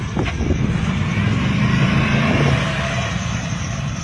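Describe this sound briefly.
Off-road 4x4's engine revving hard under load as it ploughs through a deep mud and water hole.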